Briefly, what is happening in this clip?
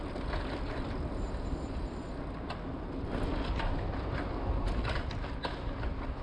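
A mountain bike riding along a city street: a steady low rumble of tyres and wind on the microphone, with frequent clicks and knocks as the bike rattles over cracked, patched asphalt.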